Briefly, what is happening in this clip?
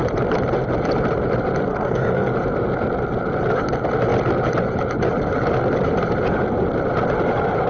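Loud, steady rushing rumble of a mountain bike ridden along a dirt singletrack, as picked up by the rider's own camera: wind over the microphone mixed with tyre noise and small rattles over the bumps.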